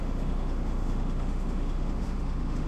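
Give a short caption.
MAN NL202 city bus's D08 diesel engine running steadily, heard from inside the passenger cabin, with a few light rattles.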